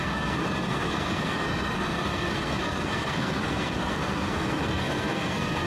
Stallarna, Gällivare, Suède - Ambiance ville Laponie suédoise Nord GALLIVÄRE
P@ysage Sonore NORD SWEDEN, LAPLAND. Meute de chiens puis passage a niveau tinte se baisse et passage train de marchandise!